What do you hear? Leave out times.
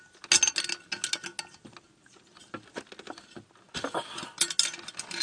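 Metal wrench clicking and clinking on the nuts that hold the clutch fan to the water pump pulley, as the nuts are undone.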